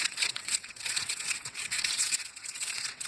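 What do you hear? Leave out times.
Thin clear plastic sleeve around paper instruction manuals crinkling and crackling as hands pull it open, a dense irregular run of crackles.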